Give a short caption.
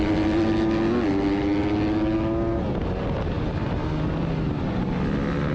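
Honda CRF250 supermoto's single-cylinder four-stroke engine, recorded on board under race riding. Its pitch repeatedly climbs as it accelerates and drops sharply back at each gear change or when the throttle is shut for a bend, with wind rushing past.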